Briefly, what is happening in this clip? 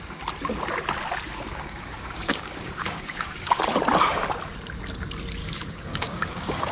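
Kayak paddle strokes.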